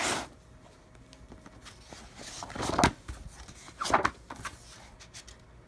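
Paper pages of a spiral-bound planner being turned, giving three swishes: one at the start, one about two and a half seconds in and one a second later.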